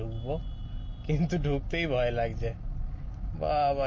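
A person speaking inside a moving car, over the steady low rumble of the engine and tyres heard from within the cabin.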